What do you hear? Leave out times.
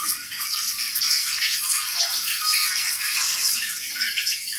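A stream of urine splashing into toilet bowl water.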